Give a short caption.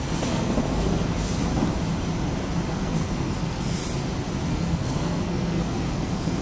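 Industrial laundry manual feeder with vacuum suction and conveyor belts, running with a steady low hum.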